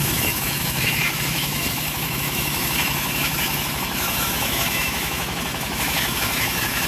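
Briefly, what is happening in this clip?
Homemade engine-driven bandsaw mill running steadily as its band blade rips lengthwise through an acacia log.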